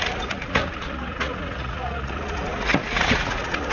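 Several sharp clicks and knocks, scattered irregularly over a steady low background rumble, with faint distant voices.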